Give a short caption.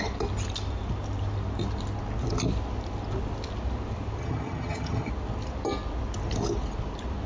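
Metal fork and spoon clinking and scraping against a plate now and then while eating noodles, about ten sharp clinks over a steady low hum.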